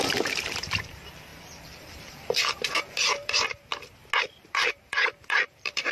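A plastic spoon stirring and scraping wet shredded papaya salad in an enamel metal tray. From about two and a half seconds in there is a run of short scraping strokes, about three a second, some with a faint ring from the tray.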